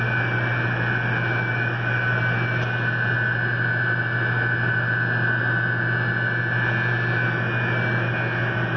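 Steady drone of running centrifugal chiller machinery: a constant hum with an unchanging high whine above it.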